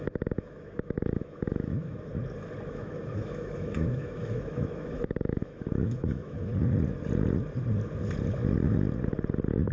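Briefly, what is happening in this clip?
Swimming pool water heard from underwater: a muffled, low churning with irregular thumps and gurgling surges.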